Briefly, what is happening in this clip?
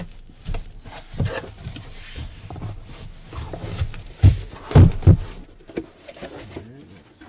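Cardboard trading-card boxes being handled and opened by hand: rubbing, scraping and thunks.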